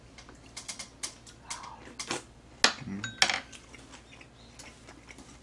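Eating utensils clicking and tapping against a metal food tray and bowls, a scattered series of short sharp clicks, busiest in the first half and thinning out toward the end.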